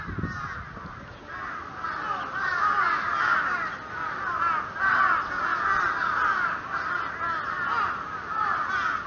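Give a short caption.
A flock of birds calling all at once: a dense, unbroken chorus of short overlapping calls.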